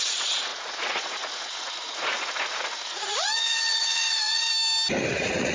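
Chainsaw power head of a swingblade sawmill, in sped-up footage, running at full throttle with a high whine. It drops off at the start and runs low and ragged for about three seconds, then revs back up to the same high steady pitch. About a second before the end the sound cuts abruptly to a lower, steadier running noise.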